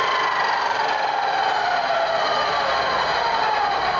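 Ridgid abrasive chop saw's motor and cutoff wheel spinning down after a cut through steel tubing: a loud whine falling slowly in pitch. A sharp metallic click near the end.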